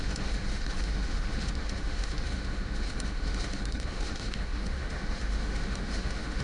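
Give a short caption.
Motorcycle riding at speed on a highway in the rain: heavy wind rumble on the microphone over a steady engine note, with raindrops ticking on the camera.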